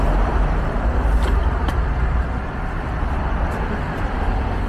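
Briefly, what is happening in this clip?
City street traffic.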